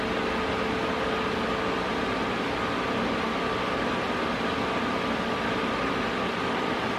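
Everlast Power MTS 251 SI multi-process welder switched on and running, a steady whirring hum with a faint constant whine.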